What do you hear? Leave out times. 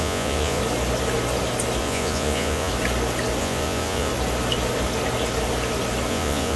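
Aquarium water trickling and bubbling, with scattered small drips over a steady low hum.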